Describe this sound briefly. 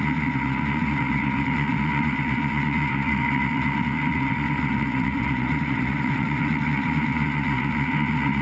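Multirotor tricopter's motors and propellers buzzing steadily in flight, heard from the camera mounted on the craft: a constant whine that holds its pitch.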